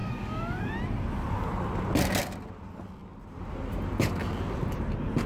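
RV entry door squeaking open with a rising squeak, then a sharp clack about two seconds in as it shuts, and another knock a couple of seconds later, over a steady low rumble. The sound cuts off suddenly near the end.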